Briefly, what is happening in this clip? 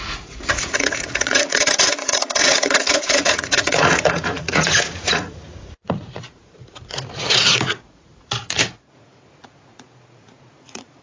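Hands squeezing, pressing and tearing a thick purple 'tofu dregs' textured slime, giving dense wet clicking and crackling.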